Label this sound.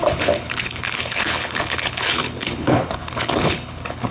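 sewing machine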